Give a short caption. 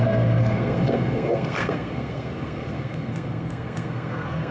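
Tabletop handling sounds during a meal: a few light clicks.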